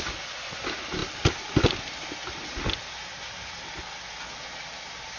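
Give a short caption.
Ribeye steaks searing in a hot nonstick pan: a steady sizzle.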